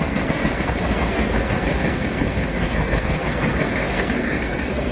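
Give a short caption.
Freight train cars rolling past: a steady rumble and clatter of steel wheels on the rails from covered hoppers, boxcars and tank cars.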